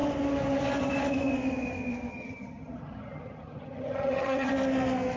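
Super Formula single-seaters' turbocharged 2.0-litre four-cylinder engines as the cars pass one after another through the bends. Each engine note falls in pitch as it goes by. The loudest passes come about half a second in and again about four and a half seconds in.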